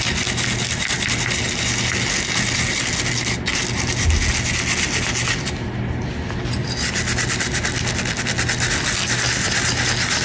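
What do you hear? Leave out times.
A small stiff-bristled brush scrubbing rust and grime off a vintage rusty metal bottle opener in quick back-and-forth strokes.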